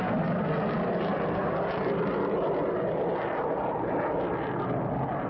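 Loud, steady jet engine noise from a Chengdu J-20 stealth fighter climbing away just after takeoff, easing slightly near the end.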